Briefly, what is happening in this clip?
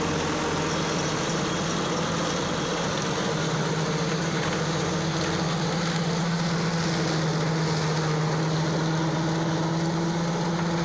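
John Deere 720 tractor's diesel engine running steadily under load as it pulls a Happy Seeder no-till drill through crop stubble.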